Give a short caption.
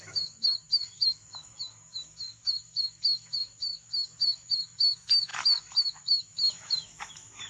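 Ducklings peeping.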